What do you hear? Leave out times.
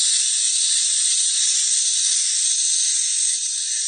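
Clockwork wind-up toy.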